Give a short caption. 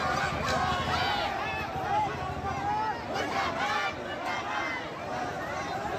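Large crowd of marching protesters: many voices talking and calling out at once in a dense, continuous hubbub.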